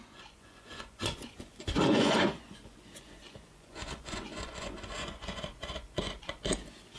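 Craft knife scoring through masking tape into a wooden blank around a paper template: light scratching and rasping with small ticks, including a short louder scrape a little after one and a half seconds in and another near the end.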